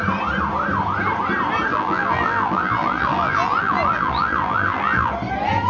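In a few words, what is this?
siren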